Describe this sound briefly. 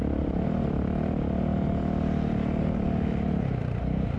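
Motocross bike engine running hard during a race, its pitch rising and falling as it revs through the gears.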